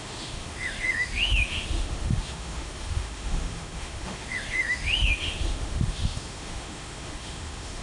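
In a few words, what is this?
blackbird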